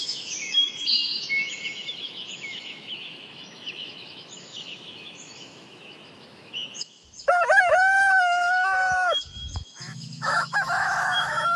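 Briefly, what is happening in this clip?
Small birds chirping and trilling in quick, repeated high phrases for most of the time.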